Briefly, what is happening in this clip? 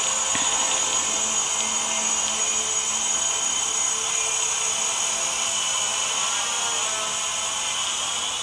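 A few short beeps.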